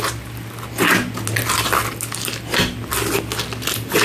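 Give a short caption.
Slime with foam beads being squeezed and kneaded by hand in a glass dish: irregular wet clicks, pops and crunches.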